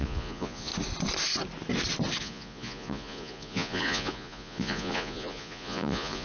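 Footsteps on old wooden floorboards strewn with debris, with irregular crunching and clattering as loose bits shift underfoot.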